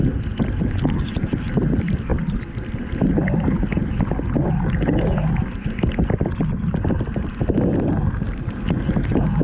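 Dishwasher wash cycle heard from inside the tub: water spraying and sloshing against a GoPro's housing, with a steady low rumble and a dense patter of droplet hits.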